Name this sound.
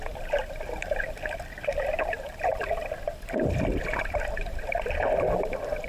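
water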